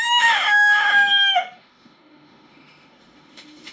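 A rooster crowing once, a loud, long, high call that drops in pitch and cuts off at about one and a half seconds in; after it only faint room tone.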